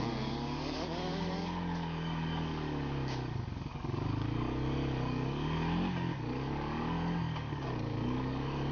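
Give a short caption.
Honda FourTrax ATV engine running under the rider's throttle, its revs rising and falling repeatedly.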